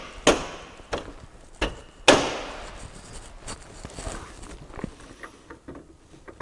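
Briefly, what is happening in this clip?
Suzuki Jimny JB74's plastic front grille being pressed and struck home by hand, its clips knocking and snapping into place in a run of sharp knocks.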